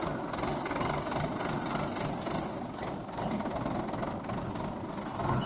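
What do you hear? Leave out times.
Diesel engines of a Mahindra 475 DI tractor and a JCB backhoe loader running, with a rough clattering beat.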